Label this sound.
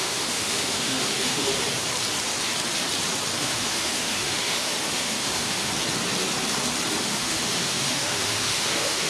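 rain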